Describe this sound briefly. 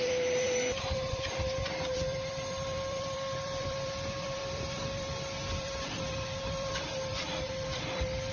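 Prestige Typhoon 05 1200-watt wet-and-dry vacuum cleaner running steadily as its nozzle sucks dust from a car's floor carpet, with a high steady whine over the rush of air.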